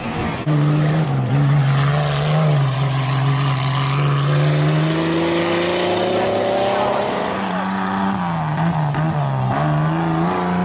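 Off-road 4x4 race truck engine running hard, its pitch climbing slowly over several seconds, then dropping and rising again a few times near the end.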